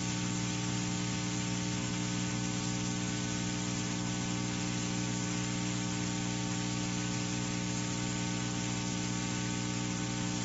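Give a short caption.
Steady electrical hum, a mains-type buzz with many even overtones, under a constant hiss. It is the recording's own background noise and does not change.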